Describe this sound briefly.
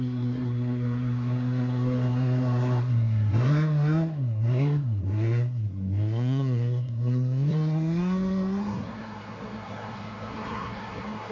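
Off-road 4x4's engine working under load: revs rising and falling with the throttle.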